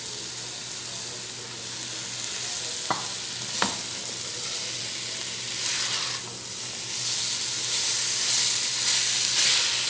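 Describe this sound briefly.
A slotted spatula stirs cooked chicken into stir-fried carrots and green capsicum in a pan, over a steady sizzle that grows louder as the food is turned. The spatula knocks against the pan several times.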